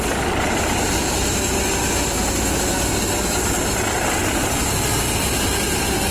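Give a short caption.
Vintage circular sawmill running steadily, its large blade sawing through a log on the carriage. A faint wavering whine comes and goes over the loud, even machine noise.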